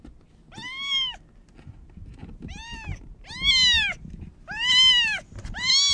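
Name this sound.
kitten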